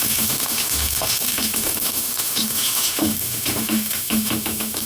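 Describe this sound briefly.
Poha and sabudana chips deep-frying in hot oil in a kadai, a dense sizzle full of crackles, stirred with a wire skimmer.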